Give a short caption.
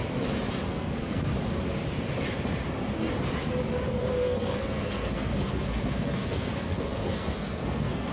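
A long freight train of covered vans and enclosed car-carrier wagons rolling past: a steady rumble and clatter of wagon wheels on the rails.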